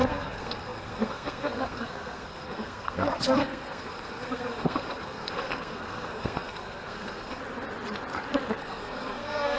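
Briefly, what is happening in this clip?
Honey bees buzzing over an open hive, with single bees flying close by in louder buzzes that rise and fall in pitch. A few sharp clicks of wooden hive frames being worked loose and lifted.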